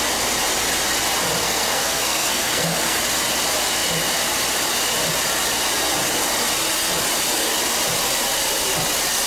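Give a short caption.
SL Hitoyoshi steam train running, a steady hiss-like rush of noise.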